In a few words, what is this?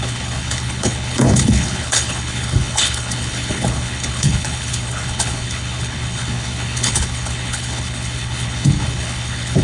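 utensil on pan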